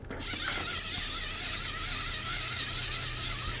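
Wind-up clockwork motor of a Zoids Hel Digunner model kit. A few clicks of winding come first, then from about half a second in the motor runs with a steady whir and a wavering whine as the figure walks.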